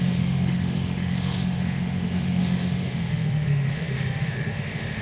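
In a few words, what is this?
engine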